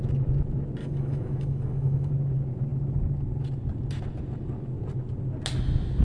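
A steady low hum runs throughout, with a few faint clicks and taps of a small screwdriver fastening a double light switch into its plastic mount; the sharpest click comes about five and a half seconds in.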